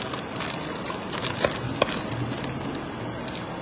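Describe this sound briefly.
Thin plastic bag crinkling and rustling again and again as sticky rice is picked out of it, with scattered sharp clicks from the handling while she eats.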